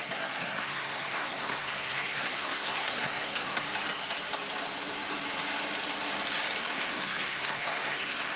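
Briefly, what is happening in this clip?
N scale model trains running on the track: a steady whir of the small locomotive motors and wheels on the rails, with a few light clicks now and then.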